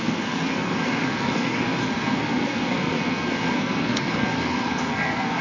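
Old outdoor air-conditioning condensing unit running steadily, compressor and condenser fan both on, working again on a newly replaced capacitor.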